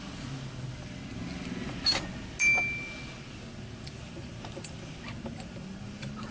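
Two sharp metal knocks about half a second apart, a tool or part striking the steel workbench; the second rings out with a clear bell-like tone that dies away within a second.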